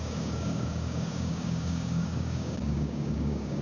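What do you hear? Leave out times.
Wind buffeting the microphone outdoors, a steady low rumble with a noisy hiss over it.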